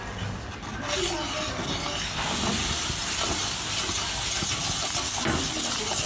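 Metal spoon stirring and scraping milk in a stainless steel pot on a gas stove, over a faint hiss that grows from about two seconds in. There is a sharp tap of the spoon on the pot about five seconds in.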